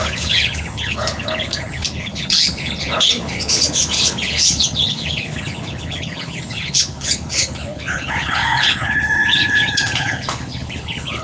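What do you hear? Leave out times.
Birds chirping with many short calls.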